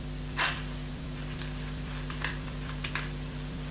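Steady low electrical hum on an old film soundtrack, with a few short soft clicks and rustles. The loudest comes about half a second in.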